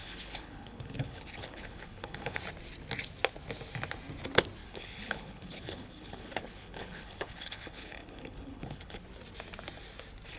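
Two stacked sheets of coloured paper being fan-folded and creased by hand on a table: soft paper rustling with a scatter of sharp crinkles and clicks as the folds are pressed down.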